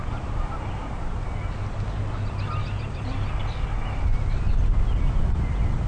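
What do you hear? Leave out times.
Wind rumbling on the microphone while a spinning rod is cast and worked.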